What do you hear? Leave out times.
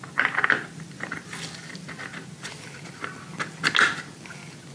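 Light scraping and clattering as a plastic lifter guide tray loaded with hydraulic lifters is handled and seated in an LS1 engine block's lifter valley.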